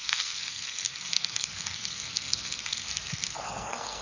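Beef burger patties and chopped red onion sizzling in a frying pan on a portable gas stove, a steady hiss with faint small crackles. The sound changes abruptly near the end.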